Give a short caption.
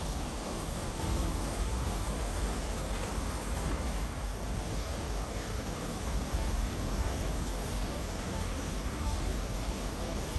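Water pouring over a low dam spillway, a steady rushing noise.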